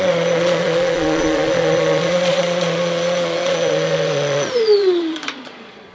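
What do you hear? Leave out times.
Electrolux Intensity upright vacuum cleaner running on carpet, its motor pitch shifting a little as it is worked.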